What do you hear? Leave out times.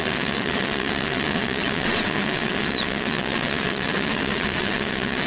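A crowd of day-old chicks peeping: a dense chorus of short, falling peeps, with a few louder single peeps standing out, over a steady low hum.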